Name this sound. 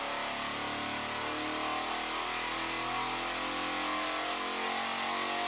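V8 engine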